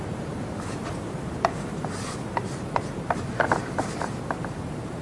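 Hands kneading soft maida dough on a plate: faint rubbing with scattered light taps, most of them in the middle of the stretch.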